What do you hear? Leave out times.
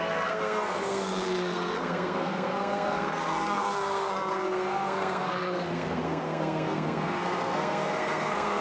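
A field of four-cylinder Pro Stock race cars running laps on a short oval track. Several engines are heard at once, their pitch rising and falling again and again as the cars accelerate and lift through the turns.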